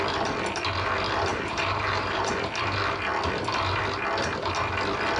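Hand-cranked antique Silver post drill being turned, its gearing and feed mechanism clicking and clattering in a rapid, uneven run of clicks.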